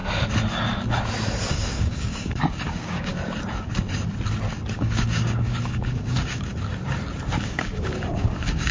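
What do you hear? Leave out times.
Panting breaths close to the microphone, with a steady patter of footsteps and clothing rustle from walking.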